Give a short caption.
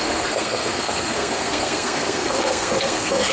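Insects droning steadily at two high pitches, the background of a rural hillside.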